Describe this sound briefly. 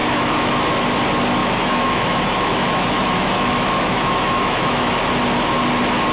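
Wood pellet production line running: the motors, augers and conveyor of the pellet machinery make a loud, steady mechanical noise with a constant whine.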